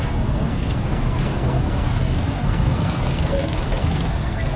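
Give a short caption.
Busy street-market ambience: many passers-by talking over a steady low rumble of motorcycle and tricycle engines.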